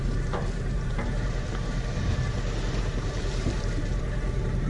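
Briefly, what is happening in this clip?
Party boat's engine running with a steady low hum, mixed with wind and water noise against the hull.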